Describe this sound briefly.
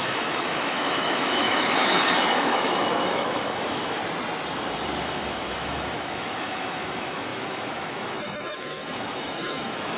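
Road traffic passing on a street.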